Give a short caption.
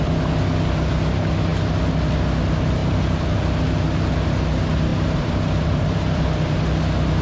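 Wakesurf towboat's inboard engine running steadily under way, a constant low drone with several steady tones, over the rushing wash of its wake.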